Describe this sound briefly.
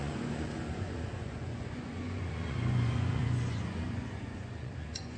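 Road traffic going by.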